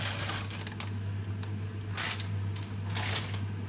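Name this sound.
plastic packet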